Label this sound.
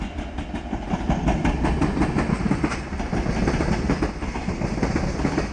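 freight train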